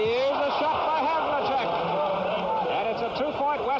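Voices over hissy old broadcast audio: a long rising vocal sound, then a quick run of short rising-and-falling vocal sounds.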